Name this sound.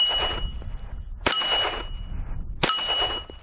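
pistol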